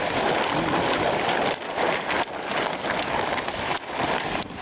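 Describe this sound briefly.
Heavy rain and wind in a downpour: a steady, loud hiss of rain with gusts buffeting the microphone.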